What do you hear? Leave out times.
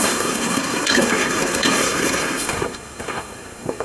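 Chicken pieces frying in hot oil in a steel pot on a camp stove, a faint sizzle while they are stirred, with a few sharp clicks of a utensil against the pot.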